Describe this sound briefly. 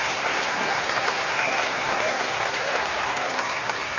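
Large audience applauding, with scattered cheers and whoops.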